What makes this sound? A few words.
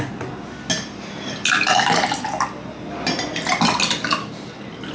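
pouring liquid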